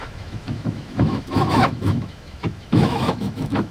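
Corded electric drill driving self-tapping screws into plywood, in short bursts of motor run and screw bite, the main ones about a second in and about three seconds in.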